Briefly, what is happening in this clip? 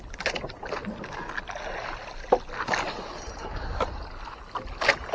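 Sea water lapping and slapping against the hull of a small wooden fishing boat, over a steady low rumble, with scattered sharp knocks.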